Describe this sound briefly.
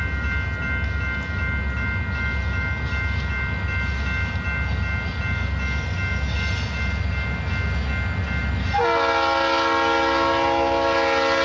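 Diesel engines of two EMD SD40T-2 locomotives rumbling as they approach, with the grade-crossing bells ringing.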